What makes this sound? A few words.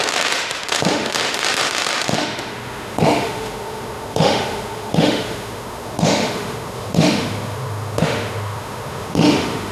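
firework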